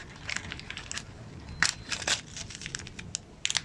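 Hands handling a plastic rig case and its green tray inside a cardboard shipping box: faint, scattered clicks and rustles of plastic and cardboard.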